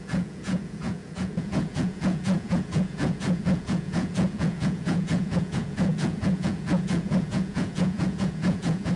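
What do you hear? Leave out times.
Steam locomotive working along with rapid, even exhaust beats from its chimney, heard close up from the front of the engine.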